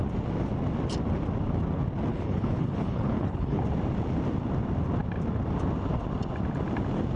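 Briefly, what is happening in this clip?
Wind buffeting the microphone of a GoPro hoisted to the top of a sailboat's mast: a loud, steady, rushing rumble, with a few sharp clicks scattered through it.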